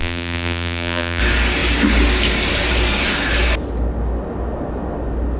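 Bathroom sink tap running steadily into the basin, then shut off abruptly a little past halfway, leaving a low hum.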